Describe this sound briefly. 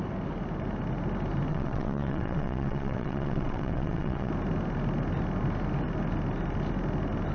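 Steady cabin noise of a Boeing 787-9 Dreamliner in flight, heard from a window seat beside its Rolls-Royce Trent 1000 engine: an even, unchanging rush of airflow and engine drone.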